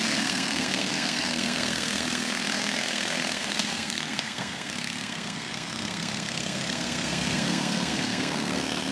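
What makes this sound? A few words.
go-kart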